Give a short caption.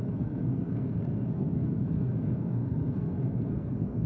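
Steady low cabin noise of an Airbus A330-200 airliner in flight, the engines and airflow giving an even, unchanging rumble.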